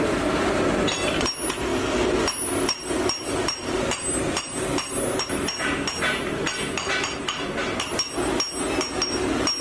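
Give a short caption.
A steady rushing noise from the forge.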